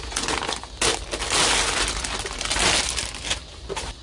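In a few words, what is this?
wrapper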